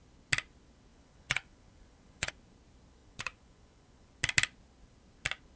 Sound effects > Objects / House appliances
Isolated key presses on a PC keyboard
I recorded the sounds of my PC's keyboard because I needed them for the UI in my game. I think they sound quite nice! I just cut some of the silence between the clicks. Otherwise, the audio hasn't been edited at all.
keys, computer, keyboard, typing